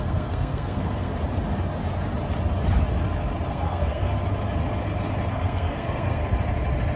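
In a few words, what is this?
vehicle engine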